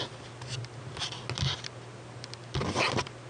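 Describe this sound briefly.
Small curved scissors snipping fine model-rigging line into short pieces: irregular sharp clicks as the blades close.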